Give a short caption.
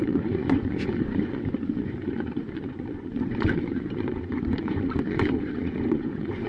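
Rumble of a bicycle rolling over snow, heard from a camera mounted on the front fork, with rattling clicks and knocks from the bike over bumps.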